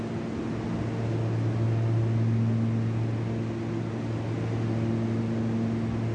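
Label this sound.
subway train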